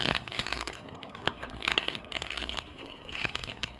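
A Samsung Omnia 2 smartphone being broken apart by hand: its plastic and metal parts crackle, snap and crunch in an irregular run of sharp clicks.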